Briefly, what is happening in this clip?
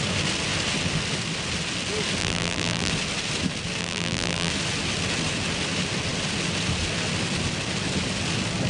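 Heavy rain pelting a car's roof and windshield, heard from inside the moving car: a loud, steady hiss over a low, even rumble from the tyres and road.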